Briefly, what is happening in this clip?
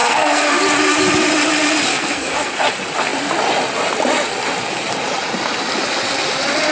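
Small electric radio-controlled speedboat running flat out, its motor whining steadily over the hiss of the hull and spray on the water.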